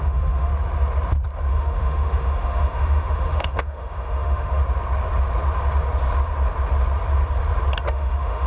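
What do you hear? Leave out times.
Wind buffeting the microphone of a handlebar-mounted action camera while riding, heard as a steady heavy rumble with a hum of tyre and road noise. A few sharp clicks stand out now and then.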